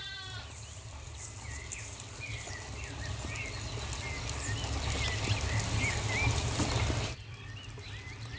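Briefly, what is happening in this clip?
Small birds chirping and singing around a garden.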